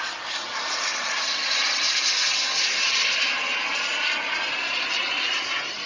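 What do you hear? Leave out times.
Large radio-controlled F-86 Sabre model jet flying past, its K-210 model turbine giving a loud jet roar with a high whine.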